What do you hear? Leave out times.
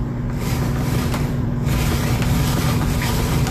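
Hand-cranked spiralizer being turned, its blade cutting a zucchini into spiral strands: a faint, continuous scraping and crunching.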